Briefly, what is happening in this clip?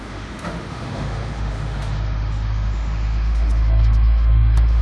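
Hydraulic CNC press brake running with a steady low hum.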